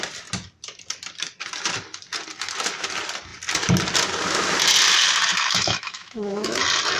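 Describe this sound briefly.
Clear plastic bag of breakfast cereal crinkling and rustling as it is handled, in loud stretches, with scattered clicks and knocks.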